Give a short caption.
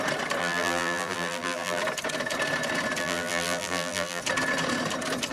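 Burrell steam traction engine running past at slow parade pace.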